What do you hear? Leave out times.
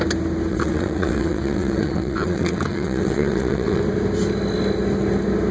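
Vehicle engine running steadily under load while driving slowly through soft sand, heard from inside the cab with low road and tyre rumble and a few light rattles.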